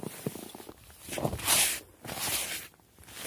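Snow being swept off a car windshield by a gloved hand, a few rough swishes about a second apart, the loudest about one and a half seconds in.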